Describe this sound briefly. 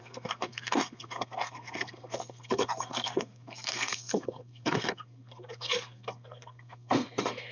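Foil-wrapped football card packs crinkling and rustling as gloved hands pull them out of a cardboard hobby box and handle them. Scattered light crackles and clicks.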